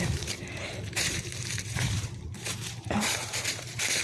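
Footsteps crunching through dry fallen leaves, pine needles and twigs on a woodland floor, several steps at roughly one a second.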